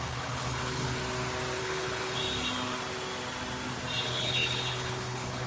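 Steady low mechanical hum, with faint higher tones coming and going over it.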